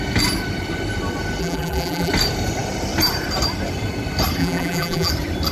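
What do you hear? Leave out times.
Vande Bharat Express electric trainset passing close by: a steady low rumble of wheels on the track with a steady high whine, broken by half a dozen sharp clanks and clicks at irregular moments.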